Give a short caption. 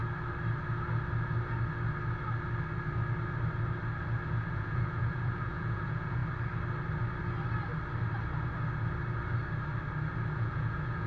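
Fire engine's diesel engine running its water pump at constant revs: a steady drone with a steady higher tone above it, heard close to the truck.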